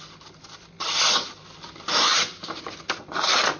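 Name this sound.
knife sharpening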